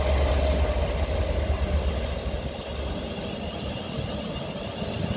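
Class 67 diesel locomotive's two-stroke V12 engine running as the locomotive moves away, fading steadily; its deep low note drops off about two and a half seconds in.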